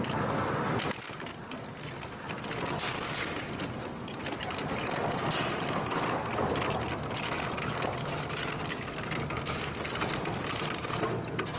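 A twin-shaft metal shredder's hooked cutters grinding and cracking a small cast-metal engine part: dense crunching and sharp metal cracks over the steady low drone of the machine's drive.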